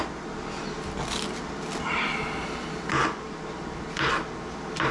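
Kitchen knife slicing button mushrooms on a plastic cutting board: three sharp taps of the blade hitting the board, about a second apart, in the second half, over quiet room tone.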